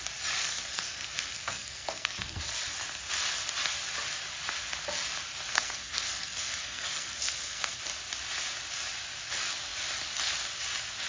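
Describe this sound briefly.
Snow pea leaves stir-frying with garlic in hot canola oil in a metal pan: a steady sizzle with the clicks and scrapes of a wooden spatula stirring.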